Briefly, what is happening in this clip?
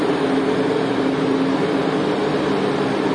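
Steady drone of a ship's running machinery heard on deck: an even rush of noise with a low, multi-toned hum that does not change.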